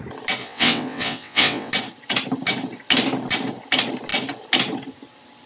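Sharp metallic clacks, about a dozen at roughly three a second, of a strong rare-earth magnet being knocked and snapped against the steel birdcage flash hider of an AR-15 barrel to work its retaining pin loose. The clacks stop about four and a half seconds in.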